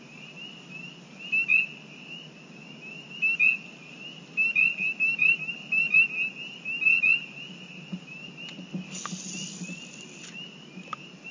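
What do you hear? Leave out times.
A dense chorus of frogs, many short high peeping calls overlapping without a break.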